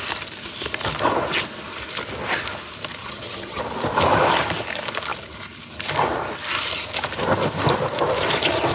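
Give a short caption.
Hands swishing and squeezing crumbled charcoal cake in a basin of water.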